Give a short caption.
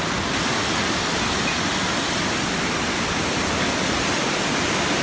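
A river in flood, its muddy water rushing steadily in a loud, even noise.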